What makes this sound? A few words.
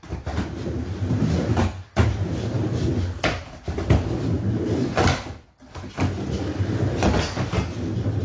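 skateboard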